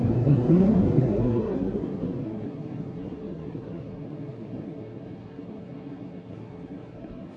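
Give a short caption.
Automatic car wash running, heard from inside the car's cabin as a loud, steady rumbling roar.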